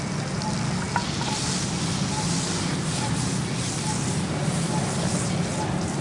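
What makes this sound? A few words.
frying butter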